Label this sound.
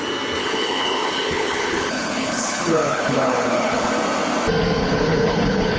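hand mixer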